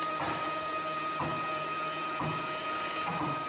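Desktop four-axis CNC router's stepper motors driving the axes back toward the machine's home position: a steady whine and hum, with a short click about once a second.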